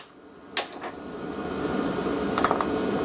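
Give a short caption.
Two quick runs of light hammer taps on a vintage tractor's fuel injection pump held in a vise, knocking it apart.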